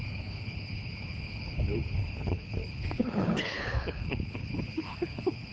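Crickets chirping in a steady night chorus, a continuous high trill. Scattered soft clicks and a brief rustle about three and a half seconds in sit beneath it.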